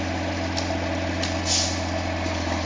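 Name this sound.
truck engine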